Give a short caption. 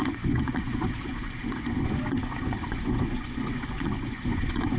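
Sailing dinghy under way: water rushing and slapping against the hull.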